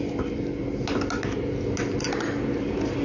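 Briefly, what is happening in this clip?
Metal spoon stirring butterfly pea flower tea in a glass tumbler, clinking against the glass in scattered light ticks.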